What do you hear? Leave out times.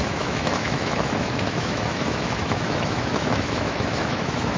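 Very heavy rain pouring steadily, a dense even hiss with no thunder.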